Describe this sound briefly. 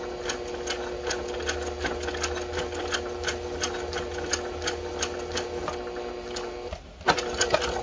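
Brother sewing machine stitching through many thick layers of fabric: a steady motor hum under a fast, even run of needle strokes.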